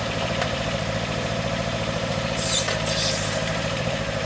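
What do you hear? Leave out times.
Two-cylinder Yanmar diesel engine of an IHI 9NX2 mini excavator running steadily at a constant speed.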